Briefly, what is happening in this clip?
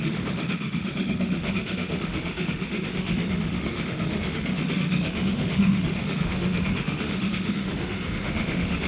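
Steam-hauled passenger train heard from an open coach window: steady running noise and wheel clatter on the rails.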